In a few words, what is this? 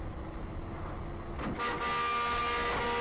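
car horn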